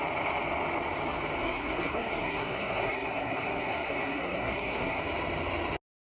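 Kovea Booster +1 butane stove burning under a pot, a steady rushing flame noise that cuts off suddenly about six seconds in.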